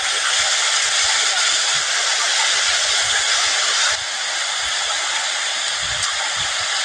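Steady rush of stream water pouring over and between rocks, dropping a little in level about four seconds in.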